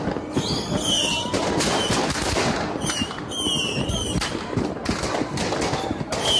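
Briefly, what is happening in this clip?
Street fireworks and firecrackers going off all around: a dense run of sharp bangs and crackling that hardly lets up. High tones sound over it, several of them falling in pitch.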